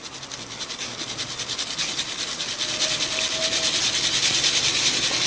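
Flour and icing sugar being sifted through a fine mesh sieve: a soft, quick, even rasping that grows steadily louder.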